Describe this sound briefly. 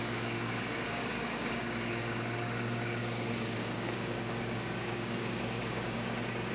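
Toro riding lawn tractor's engine running steadily while mowing tall grass, with the pitch wavering slightly as it works.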